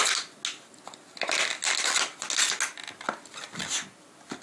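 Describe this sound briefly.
Nova Scotia duck tolling retriever chewing and tugging at a plush toy, in irregular bursts of scratchy noise with short pauses between them.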